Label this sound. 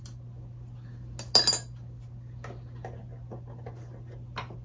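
powder container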